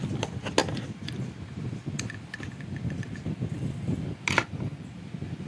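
Light clicks and taps of a screwdriver and plastic hair-dryer parts being handled while the dryer is taken apart, with a louder clatter about four seconds in, over a steady low background noise.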